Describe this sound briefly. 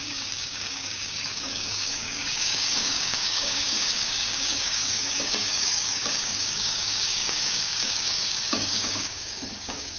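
Mutton pieces sizzling in hot oil with fried onions as they are stirred with a wooden spoon.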